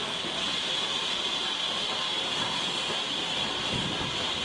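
Steam locomotive passing slowly along a station platform with a steady hiss of steam, its coaches rumbling past on the rails behind it.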